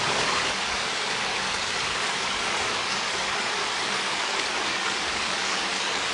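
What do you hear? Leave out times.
Steady rushing and splashing of running water as supply pipes pour into hatching jars of tilapia eggs and the jars overflow into trays.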